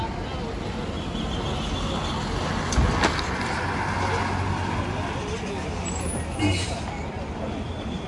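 Diesel engine of an old red MSRTC ordinary bus running as the bus drives past close by, with a loud knock about three seconds in and a second, shorter one near the end.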